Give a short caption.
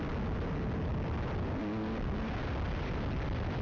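Honda dirt bike's single-cylinder engine running and revving up and down as the bike rides along, under a loud steady rush of wind noise on the helmet-mounted microphone.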